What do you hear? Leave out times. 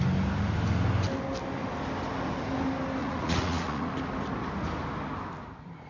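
Street traffic.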